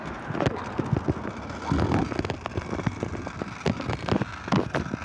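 Wind buffeting a phone's microphone and irregular knocks and rattles of handling while riding a bicycle over pavement.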